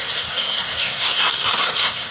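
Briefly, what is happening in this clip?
Knife chopping through snakehead murrel fish into steaks on a wooden log.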